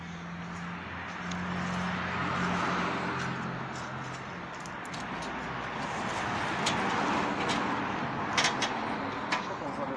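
Water poured onto hot charcoal embers and ash, hissing as it steams, swelling twice with a few faint crackles.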